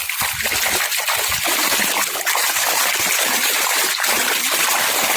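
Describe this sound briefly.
A school of fish leaping out of the water and thrashing at the surface, a dense, continuous spattering of many small splashes.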